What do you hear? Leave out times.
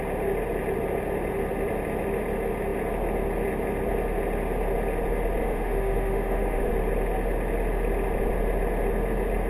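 Off-road vehicle engine running steadily at low revs, with no revving.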